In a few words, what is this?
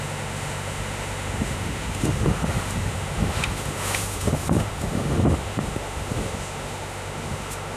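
excavator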